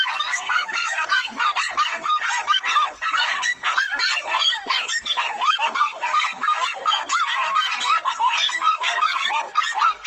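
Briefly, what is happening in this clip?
A pack of dogs barking and yapping nonstop at a cornered lizard, many high-pitched barks overlapping into one dense, frantic chorus.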